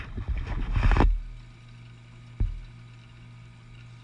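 Gasoline poured from a plastic gas can with a spout into a Honda TRX90 ATV's fuel tank: about a second of clattering and gurgling as the can is tipped and handled at the filler neck, then a single knock about two and a half seconds in.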